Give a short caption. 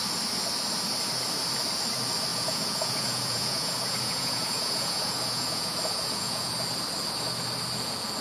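Steady, high-pitched chorus of insects, continuous throughout.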